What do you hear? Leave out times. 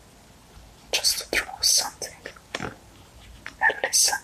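A man whispering softly in short, broken phrases close to the microphone.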